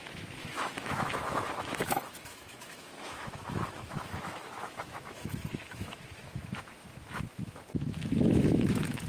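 Footsteps and rustling in dry grass and gravel, with irregular scuffs and knocks from a handheld camera being moved about; the noise is densest and loudest near the end.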